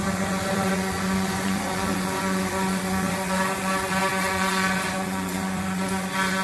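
A machine running with a loud, steady hum that holds one constant pitch, cutting off abruptly at the end.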